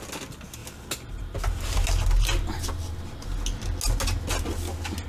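Handling noise as a paper trimmer and sheets of patterned paper are moved and set down on a craft table: a low rumble of sliding and bumping, with a few sharp clicks and light knocks.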